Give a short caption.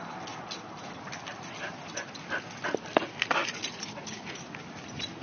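Corgi-husky mix dog whining, with clicking and high metallic jingling as it moves.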